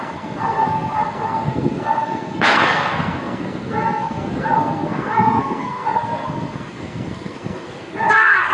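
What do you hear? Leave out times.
Dog barking repeatedly in short, evenly spaced barks.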